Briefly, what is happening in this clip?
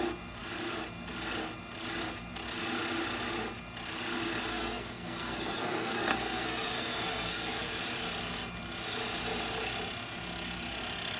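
Wood lathe spinning a sugar maple pen blank while a hand-held turning tool cuts into it, the shavings hissing off the wood over a steady motor hum.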